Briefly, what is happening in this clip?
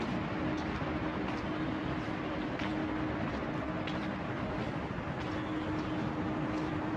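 Outdoor city background.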